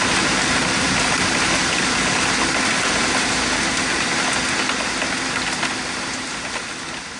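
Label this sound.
rain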